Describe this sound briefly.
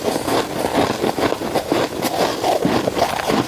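Close-miked crunching and chewing of frost-coated ice in the mouth.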